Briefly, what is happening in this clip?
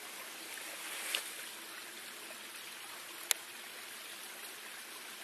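Steady rushing outdoor noise, with a few sharp snaps of dry branches as a hiker climbs through the dead branches of a fallen spruce.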